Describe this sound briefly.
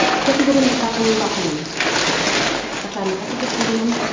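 Rustling of a black plastic bin bag and light clatter of kitchen utensils being rummaged through and pulled out, under a voice talking on and off.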